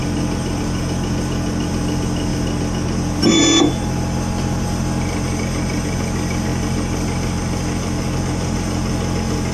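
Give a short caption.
Sirona inLab MC XL dental milling unit running its automatic calibration.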